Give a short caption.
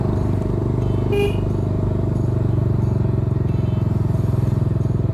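Vehicle engine running steadily with road noise while driving along.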